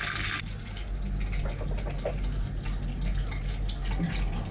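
Sizzling from the wok that cuts off abruptly about half a second in. A steady low hum and a few faint scrapes and taps of a wooden spatula on the wok follow.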